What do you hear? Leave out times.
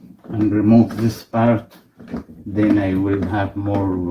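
Mostly a man talking, with a few sharp clicks and knocks from plastic fridge parts being handled as the damper cover is worked loose.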